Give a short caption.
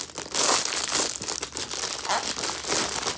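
Clear plastic packaging bag crinkling and rustling in irregular bursts as a duck-shaped pop-it fidget toy is pulled out of it.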